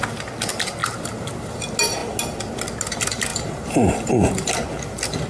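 Wire whisk stirring a thin sauce in a glass bowl, with scattered light clinks of the wires against the glass. One sharper clink with a brief ring comes about one and a half seconds in.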